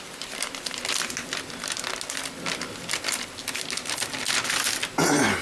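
Plastic bag crinkling as it is handled and sealed, a run of small crackles with a louder rustle about four and a half seconds in.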